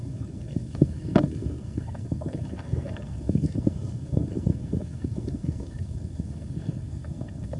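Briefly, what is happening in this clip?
Stand-up paddleboard being paddled, heard through a waterproof phone case hung around the paddler's neck: a steady muffled rumble with scattered knocks from the paddle strokes.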